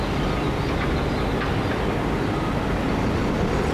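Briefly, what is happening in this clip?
Outdoor lakeside ambience.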